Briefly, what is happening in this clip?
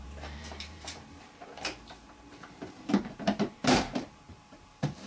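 Kindermann slide projector: a steady hum runs under sharp mechanical clacks and clicks.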